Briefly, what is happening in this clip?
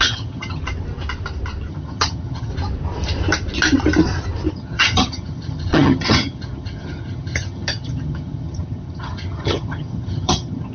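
Metal spoons and forks clinking and scraping against ceramic bowls and plates in irregular clicks, over a steady low background hum.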